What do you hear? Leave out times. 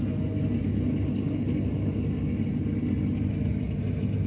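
IFB Executive Plus front-loading washing machine running.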